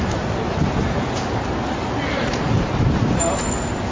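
Outdoor background of indistinct voices over a steady low rumble of city traffic; a thin, steady high-pitched whine starts near the end.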